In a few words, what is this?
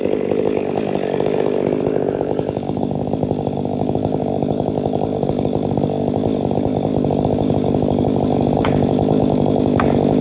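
chainsaw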